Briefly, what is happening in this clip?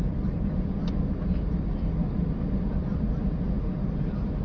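Steady low rumble of a car driving slowly on a wet road, heard from inside the cabin: engine and tyre noise, with a few faint clicks.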